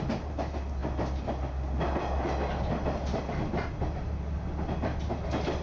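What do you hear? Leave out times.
Diesel railcar running, heard from inside the passenger cabin: a steady low engine drone under wheel-and-rail noise, with the wheels clicking over rail joints.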